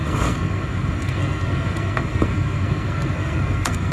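A metal ladle stirring thick curry in a metal pot, clinking sharply against the pot a few times, with two close clinks near the end. A steady low hum runs underneath.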